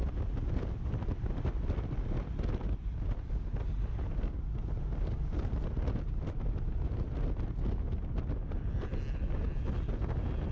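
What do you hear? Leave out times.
Mazda MX-5 Miata's four-cylinder engine running hard at track speed, heard from the open-top cockpit with wind buffeting on the microphone.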